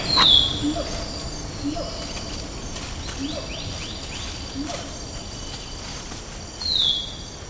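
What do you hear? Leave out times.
Tropical forest ambience.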